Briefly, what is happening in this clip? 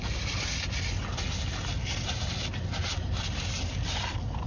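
A man chewing fast-food fries and nuggets, with short crunches and the rustle of a paper fry carton as he handles it and reaches in, over a steady low hum.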